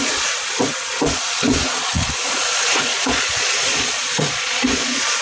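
Grated carrots with freshly added sugar sizzling in a non-stick pan while a spatula stirs them, the spatula scraping and knocking against the pan about ten times at an uneven pace over a steady frying hiss.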